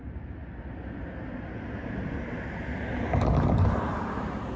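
A sedan driving past across the railroad crossing: its tyre noise builds as it approaches, a few quick knocks come as its tyres go over the rails about three and a half seconds in, and then it fades away.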